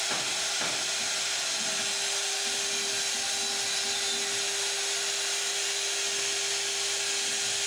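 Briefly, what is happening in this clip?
CNC router spindle running at speed while its carving bit cuts a relief pattern into a wooden panel: a steady whine with the hiss of the cut, and a higher tone that comes and goes.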